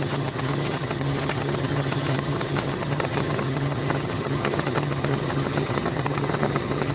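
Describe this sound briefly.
Steady crackling sizzle of a stick-welding arc as a 7018 low-hydrogen electrode is run along a butt joint on steel plate, with a steady low hum underneath.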